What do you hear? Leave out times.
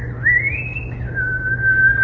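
Whistling: two short rising whistles.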